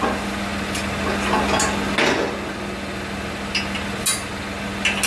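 A handful of sharp metal clicks and clanks as a pin on the snow plow's mount frame is handled and lifted, the loudest a little over two seconds in, over the steady hum of the 2020 Chevy Colorado idling.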